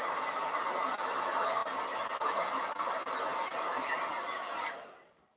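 Handheld hot-air dryer blowing steadily to dry wet paint on a wooden cutout, then switched off a little after four and a half seconds in.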